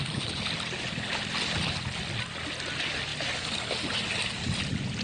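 Lake water lapping and splashing in small waves, a steady wash of water noise with a faint steady low hum underneath.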